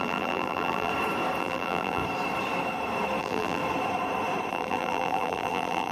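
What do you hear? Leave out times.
Class 700 (Siemens Desiro City) electric multiple unit pulling into a covered station platform and slowing along it, its running noise steady with a high, unbroken squeal over it.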